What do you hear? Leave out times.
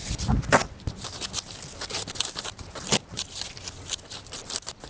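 Dry, brown daylily stems rustling and crackling as they are pulled out by hand and gathered into a bundle.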